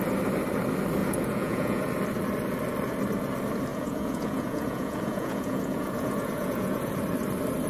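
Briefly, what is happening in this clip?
Propane-fired, water-cooled Stirling engine generator running steadily with its burner turned down to slow it: an even, rhythmless mechanical noise from the engine, its flame and its small water pump.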